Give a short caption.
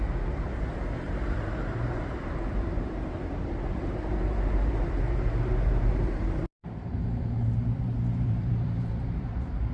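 A vehicle engine running.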